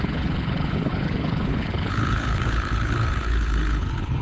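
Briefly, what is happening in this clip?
1941 Matchless G3L WD motorcycle's single-cylinder engine running steadily on the move, mixed with wind rush on the microphone.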